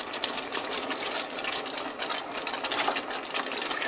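Metal forks clicking and scraping against a pan while shredding soft jackfruit in thick BBQ sauce, with soft wet squelching. Many small irregular clicks over a steady faint hiss.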